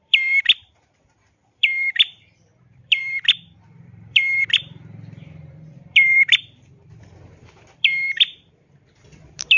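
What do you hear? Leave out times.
A caged prenjak calling over and over in vigorous 'gacor' form.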